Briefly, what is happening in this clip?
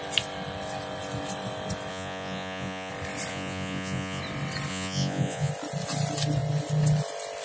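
Small Tamiya DC hobby motor driving a foam toy tugboat, running with a steady buzzing whine made of several tones.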